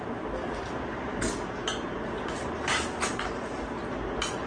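Spoon and fork clinking and scraping against a steel plate and foil food trays while eating: a handful of light, scattered clinks, the loudest about three seconds in.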